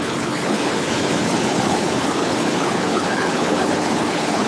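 Steady wash of ocean surf breaking along the beach, heard as an even rushing noise.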